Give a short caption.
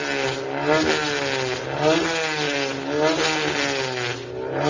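Car engine revved again and again.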